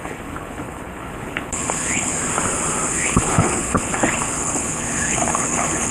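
Steady high buzz of summer insects, coming in abruptly about two seconds in, with a few short rising bird chirps and two sharp knocks about three and a half and four seconds in.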